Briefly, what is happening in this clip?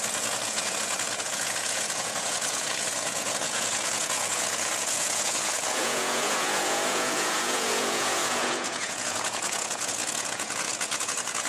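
Loud, steady drag-strip engine noise from racing engines running.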